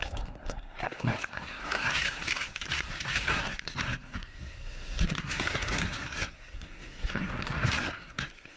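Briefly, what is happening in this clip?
Breaking ocean wave and rushing whitewater, with splashing and sloshing right at a camera held at the water's surface.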